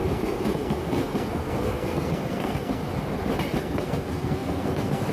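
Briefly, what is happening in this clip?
209-series electric commuter train running in close by, its steel wheels clacking over rail joints and points in an irregular run of sharp clicks over a steady rolling rumble.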